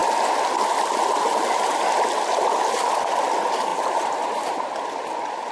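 Shallow mountain stream rushing and splashing over rocks in a riffle, a steady even wash of moving water that eases slightly toward the end.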